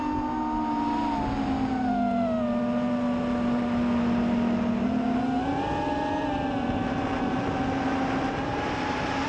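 Multirotor drone's electric motors whining in several close tones, heard from the onboard camera, over a rushing noise. The pitch falls about a second in, holds low, then rises again about five seconds in as the throttle changes.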